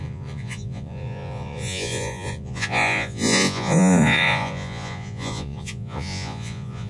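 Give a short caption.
A person eating cup noodles: chewing and slurping noodles in scattered short bursts, with chopsticks knocking against the paper cup.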